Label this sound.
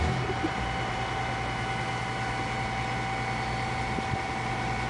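tank engine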